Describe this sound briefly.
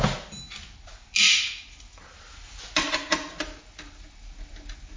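Irregular clicks, taps and scrapes of hand work on a pickup's dash instrument cluster on a workbench, as the plastic housing is handled and worked with screwdrivers.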